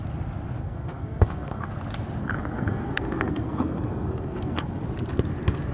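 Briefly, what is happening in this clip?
Hamboard giant skateboard rolling on pavement: a steady low wheel rumble with a few sharp clicks.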